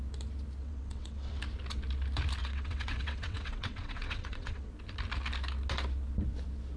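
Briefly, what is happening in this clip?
Computer keyboard typing, keys clicking in quick irregular runs over a steady low hum.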